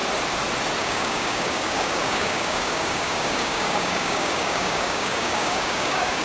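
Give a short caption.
Shallow river rushing over rocks, a steady even noise of flowing water.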